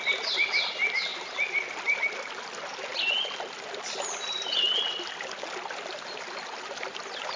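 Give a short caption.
Steady rush of flowing water, with about six bursts of rapid chirping calls from a small animal.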